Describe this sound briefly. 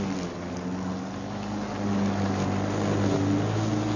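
Electric lawn mower running as it cuts grass.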